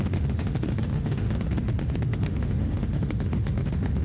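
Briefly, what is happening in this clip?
Saturn V rocket's five F-1 engines heard from the spectator area as the rocket climbs away: a steady deep rumble laced with dense, rapid crackling.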